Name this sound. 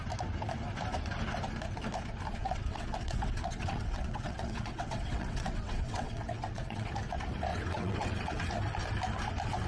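horse hooves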